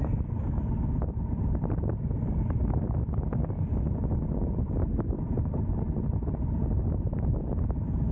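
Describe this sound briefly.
Motorcycle engine running as the bike is ridden along, with short ticks and knocks over the steady rumble.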